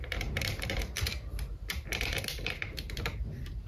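Rapid, irregular light clicks and crackles of adhesive tape and a plastic sensor housing being handled.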